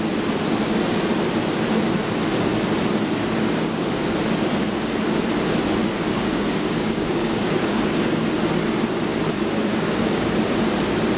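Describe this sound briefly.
R188 subway train (a converted R142A) standing at an underground platform with its equipment running as a steady noise.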